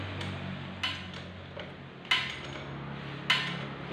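Metal hand tool clinking against the rear sprocket and its bolts on a Suzuki Axelo motorcycle during a chain and sprocket fitting. The sharp metallic knocks come roughly once a second, each with a short ring, over a steady low hum.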